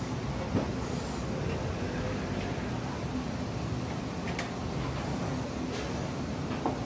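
Chicken deep-frying in a large fryer of hot oil, a steady sizzle under the hum of the exhaust hood. Metal tongs click sharply against the fryer four times as the pieces are turned.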